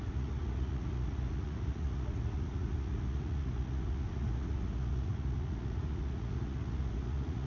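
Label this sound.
rushing water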